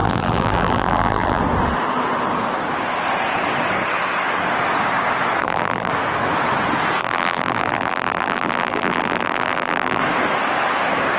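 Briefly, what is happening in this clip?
Jet airliner engines at an airport runway.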